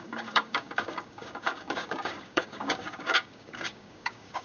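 Screw being worked loose with a screwdriver in a metal chassis: a string of small, irregular clicks and scrapes.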